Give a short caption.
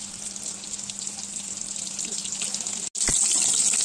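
Battered chicken pieces deep-frying in hot oil: a steady sizzle with fine crackles.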